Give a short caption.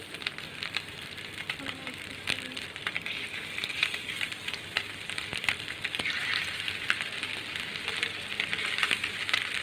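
Besan-coated silver anchovies shallow-frying in hot oil on an iron tawa.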